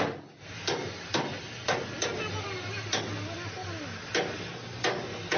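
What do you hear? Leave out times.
Hammer blows on a steel excavator cabin frame: a quick run of about nine sharp strikes.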